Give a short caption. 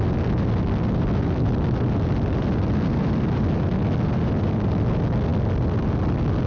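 Formula Ford race car at racing speed: the engine runs hard under a dense, steady rush of noise.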